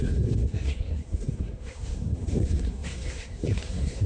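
Footsteps on bare dirt as a person and a llama walk along together, soft irregular steps over a steady low rumble.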